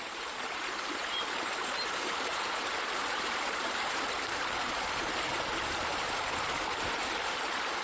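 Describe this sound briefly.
Water trickling and splashing with small drips.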